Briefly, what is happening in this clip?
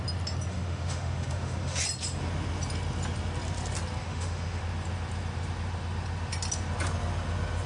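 Heavy diesel engines running steadily at idle, a low even drone, with sharp metallic clinks now and then from lifting chains and rail track being handled.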